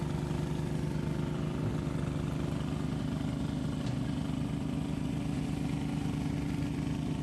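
A small engine running at a steady speed, with an even, rapid pulse.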